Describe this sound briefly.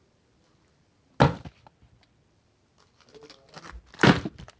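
Boxed and plastic-wrapped packs of art supplies set down one after another on a plastic-covered table.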